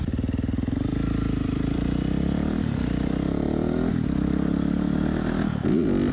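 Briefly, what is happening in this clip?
Supermoto motorcycle engine running under load through wheelies, its pitch rising and falling with the throttle.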